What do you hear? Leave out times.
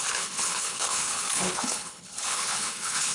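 Close handling noise from hands working with packaging and a container: continuous rustling and crinkling with a few sharp clicks, as the clay mask is got ready.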